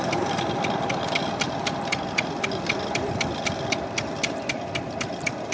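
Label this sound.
ticking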